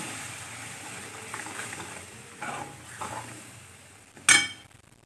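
Masala sizzling in a pan as thick mashed boiled vegetables are poured in, the sizzle dying down, with a ladle scraping through it a few times. Near the end comes one sharp metallic clink.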